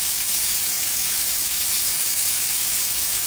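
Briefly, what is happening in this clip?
Heavy rain falling steadily on a concrete driveway, lawn and tree leaves: a dense, even hiss that holds constant.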